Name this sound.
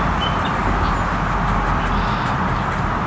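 ambient noise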